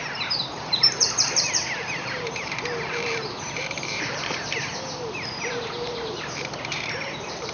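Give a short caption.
Dawn chorus of songbirds: many overlapping chirps and songs.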